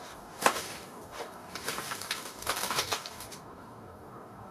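Footsteps crunching and clicking over burnt rubble and debris: an irregular run of sharp crunches, the loudest about half a second in and a quicker cluster near the middle, then only faint hiss.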